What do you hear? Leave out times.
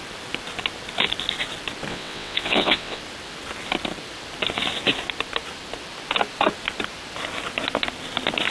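Irregular light clicks and taps, some single and some in quick clusters, over a steady hiss.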